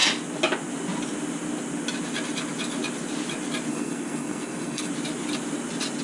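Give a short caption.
Small sharp clicks and taps of painting tools being handled on a desk.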